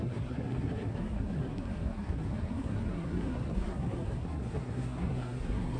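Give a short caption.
Motorboat under way: a steady engine drone with wind buffeting the microphone and water rushing past the hull.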